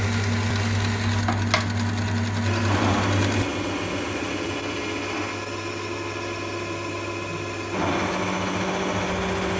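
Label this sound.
milling machine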